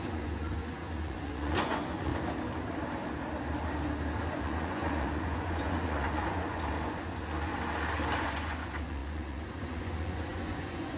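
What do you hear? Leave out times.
Hyundai crawler excavator running and working, a steady low diesel drone under load.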